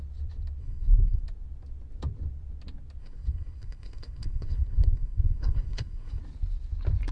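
Scattered light plastic clicks and small rattles from the Mercedes W203 centre dashboard air vent as a small screwdriver pries at its top clip and the vent is pulled down, over dull low bumps of hands handling the dash.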